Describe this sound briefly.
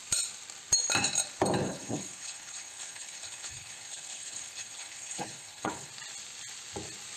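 Diced onion and peppers sizzling in oil in a frying pan, stirred with a wooden spatula that scrapes and knocks against the pan.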